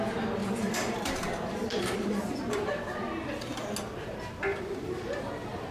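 Low murmur of several voices in a hallway, broken by scattered light clicks and knocks.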